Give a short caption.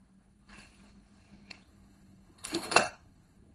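Metal spoon and fork clinking and knocking against a plate and bowl: a few separate sharp clinks.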